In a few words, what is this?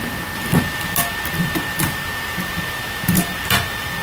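plastic construction toy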